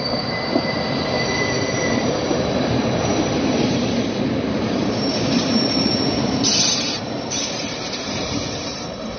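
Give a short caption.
Rhaetian Railway ABe 8/12 Allegra electric multiple unit passing close by on curved track.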